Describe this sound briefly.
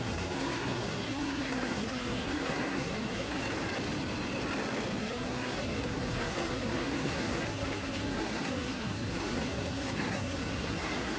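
Railroad cars rolling past close by, a steady loud rumble with steel wheels clicking over the rail joints and a faint squeal from the wheels.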